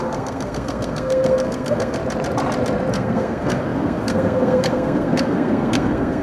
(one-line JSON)
{"title": "Prague, traffic light by sound", "date": "2010-11-10 13:47:00", "description": "What if a blind person wanted to cross the tram tracks behind Prague Castle? Fortunately, a sound device is giving a signal whether the light is green or red. Unfortunately, they are just as arbitrary as the colours, so which is which?", "latitude": "50.09", "longitude": "14.40", "altitude": "259", "timezone": "Europe/Prague"}